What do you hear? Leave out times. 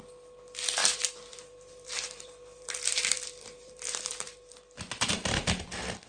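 Crisp bread crust crackling as a crusty no-knead loaf is handled.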